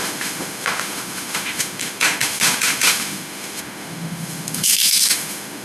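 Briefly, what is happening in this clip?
Kitchen prep sounds while mixing a sauce in a glass measuring cup.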